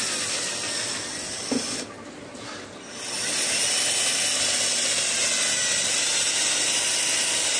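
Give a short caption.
Small handheld gas torch hissing steadily, with faint wavering whistles in the hiss.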